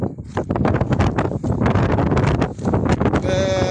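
Wind buffeting the microphone and footsteps on loose stones and gravel; about three and a half seconds in, a single long, steady pitched call begins and is held for about a second.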